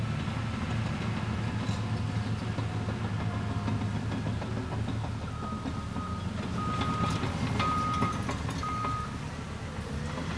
Berlin, Gardens of the World, path toward Italian Garden - construction of English garden
the English garden is under construction. a bulldozer whirr behind the fence. it's working hard, pushing dirt, leveling ground. the sounds of the construction site were to be hear all around the gardens area.